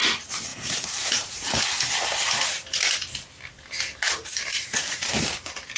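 A styrofoam packaging insert being handled and rubbed: irregular squeaky, scratchy scraping, with a couple of sharp clicks about two and a half and three and a half seconds in.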